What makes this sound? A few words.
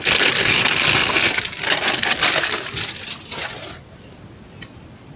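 plastic bag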